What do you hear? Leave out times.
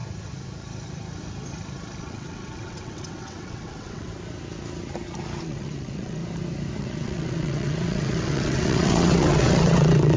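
A motor vehicle's engine running, growing louder as it draws near and passes late in the clip.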